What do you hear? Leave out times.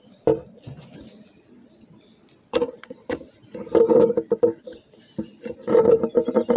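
Handling of a small aluminium four-stroke engine cylinder and its piston on a wooden tabletop.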